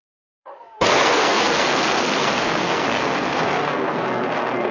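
Nike Hercules missile launching: its solid-fuel booster ignites with a sudden loud blast about a second in, followed by a sustained rush of noise that slowly fades.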